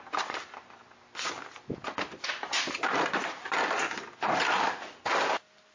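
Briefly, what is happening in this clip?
Plastic and cardboard packaging of a Dremel flex shaft being handled and opened: irregular crinkling and crackling in bouts, with short pauses.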